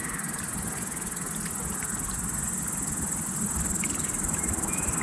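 Steady high-pitched chirring of crickets over a low rumble that grows slightly louder toward the end.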